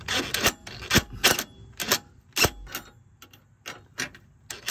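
Irregular sharp metallic clicks and clacks, roughly two or three a second, from hand tools and suspension hardware being worked on under a car.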